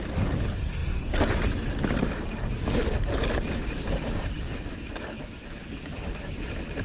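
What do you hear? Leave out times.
Mountain bike riding fast down a dirt singletrack: a steady rumble of wind and tyre noise, broken by irregular knocks and rattles as the bike goes over bumps.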